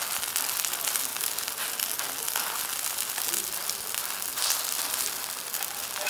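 Green onion pancake batter frying in oil on a hot flat griddle: steady sizzling and crackling.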